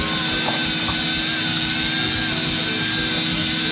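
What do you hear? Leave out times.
Boat engine running steadily: a constant drone with a high, slightly wavering whine over it and a few faint clicks.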